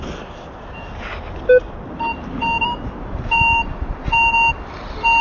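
Metal detector beeping over a dug hole: short beeps of one high tone repeating about once a second, some held a little longer, with a single lower, shorter blip about one and a half seconds in. The repeated signal means the metal target is still in the hole.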